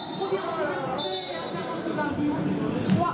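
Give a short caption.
Voices talking in a large echoing indoor arena.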